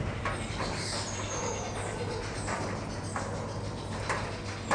Soundscapes > Nature
013A 091105 0015 MAUR Rainy morning in Mauritius
Rainy morning atmosphere in Mauritius. This recording has been made at about 6:45AM, under the metallic roof of a shed,in the courtyard of a hotel located in Pointe-aux-Piments, Pamplemousse district, Mauritius. One can hear birds, including weavers and mynah-birds, vehicles passing by on the nearby road (mopeds, cars and trucks), as well as some voices and noise from the hotel staff while they’re making breakfast ready. Recorded in March 2025 with a Yamaha Pocketrak C24. Fade in/out applied in Audacity. Please note that this audio file has been kindly recorded by Dominique LUCE, who is a photographer.
birds, cars, courtyard, drops, mynah, rain